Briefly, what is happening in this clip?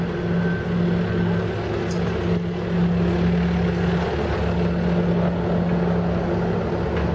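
Diesel construction machinery running with a steady low drone, and a few scattered clanks.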